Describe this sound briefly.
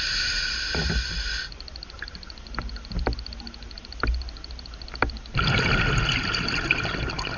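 Scuba diver breathing through a regulator underwater.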